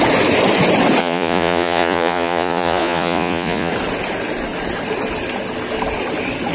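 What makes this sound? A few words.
waves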